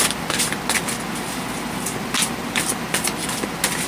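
A tarot deck being shuffled by hand, cards sliding and snapping together in faint, irregularly spaced clicks.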